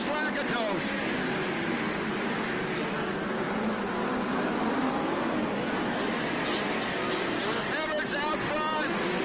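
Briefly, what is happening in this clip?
A pack of dirt-track midget race cars racing at full throttle around a dirt oval. The engines rise and fall in pitch in repeated waves as the cars pass through the turns.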